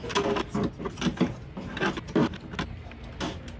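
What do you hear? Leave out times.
Irregular clicks and knocks of hands fitting an inline fuse holder onto threaded studs in an engine bay, plastic and metal parts tapping together.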